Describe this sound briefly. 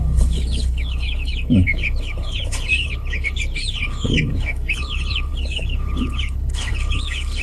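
Chicks and ducklings peeping continuously in a dense stream of short, high chirps, with hens clucking and a few knocks from handling.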